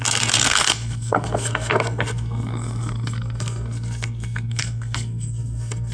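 A deck of tarot cards being shuffled by hand: a loud riffle of cards from about half a second to half a second in, then a run of softer card clicks and slides.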